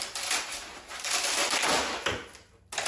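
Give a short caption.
Old fiberglass being pried and torn off a surfboard's foam blank: irregular bursts of scraping, cracking and tearing, stopping abruptly several times.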